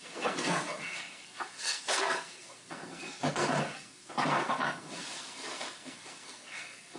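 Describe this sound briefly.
Debris being dropped and pushed into a plastic trash can.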